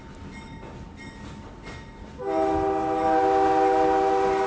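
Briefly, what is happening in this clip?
Passenger coach rolling with a steady rumble and the click of wheels over rail joints.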